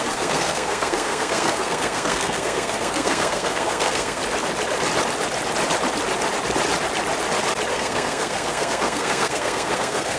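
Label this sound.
stream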